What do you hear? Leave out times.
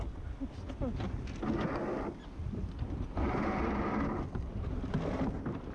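Strong wind rumbling and buffeting on the microphone aboard a sailboat under way.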